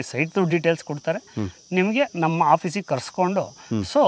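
A man's voice talking, with a thin, steady high-pitched whine underneath.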